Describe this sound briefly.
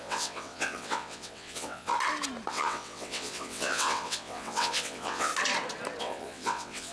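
Pickleball paddles striking the hard plastic ball in a rally, a sharp pock again and again at irregular spacing, over the indistinct chatter of spectators.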